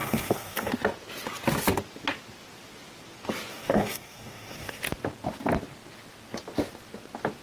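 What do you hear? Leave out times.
Paper shopping bag rustling and crinkling as a cardboard watch box is lifted out of it and handled, with scattered light taps and knocks.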